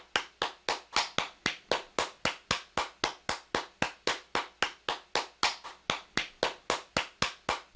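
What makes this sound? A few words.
clapping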